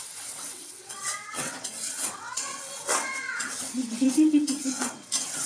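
Metal spatula scraping and clanking against a steel pan in irregular strokes while stirring a thick masala as it is fried down. Short rising-and-falling voice-like calls come in between the strokes, and a louder pitched sound near the end.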